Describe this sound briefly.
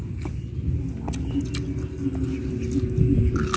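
A person chewing and biting crunchy food close to the microphone, with many short sharp crunches throughout. The food is deep-fried fish and raw cauliflower.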